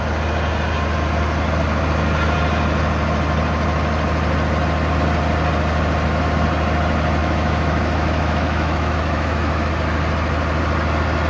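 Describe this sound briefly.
Minneapolis-Moline G1050 tractor's six-cylinder LP-gas engine idling steadily.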